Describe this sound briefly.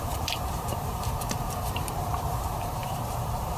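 Hex key turning a small screw in a pistol frame: faint scattered ticks of metal on metal.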